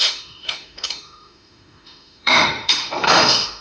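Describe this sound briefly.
A steel spoon scraping and tapping spice powder off a plate into an aluminium pressure cooker, about four short metallic clinks.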